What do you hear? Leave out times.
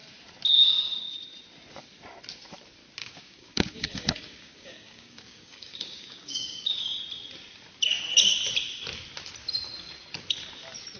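Futsal being played on a wooden gym floor: many short, high shoe squeaks, thuds of the ball being kicked and bouncing, and players calling out now and then.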